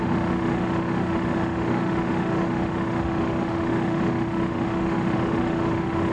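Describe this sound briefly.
Truck-mounted boom crane's diesel engine running steadily at a constant speed, a steady hum with no change in pitch, while the crane holds a suspended load.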